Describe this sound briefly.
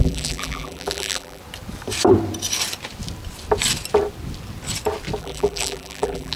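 Knife slicing and scraping the skin off a raw ostrich leg: irregular scrapes and clicks, with a few sharper knocks.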